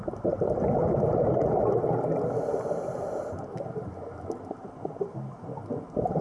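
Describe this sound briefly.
Scuba diver breathing through a regulator underwater.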